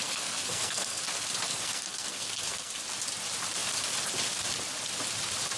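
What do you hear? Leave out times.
Hail and heavy rain pelting down: a steady dense hiss dotted with many sharp ticks of hailstones striking.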